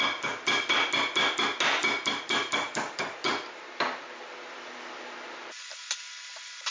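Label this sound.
hammer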